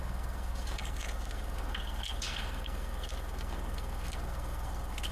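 Steady low electrical hum with faint scattered clicks and a few brief high chirps, as a black-capped chickadee lands and picks through the seeds on the platform feeder.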